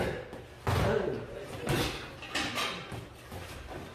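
Boxing gloves landing on gloves and headgear in close-range sparring: a quick series of four or five sharp thuds, the loudest about a second in.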